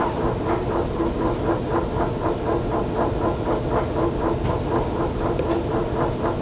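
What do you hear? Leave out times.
Montgomery Ward Signature 2000 top-load washer running with a steady hum and a fast, even pulse, with a few faint high squeaks now and then.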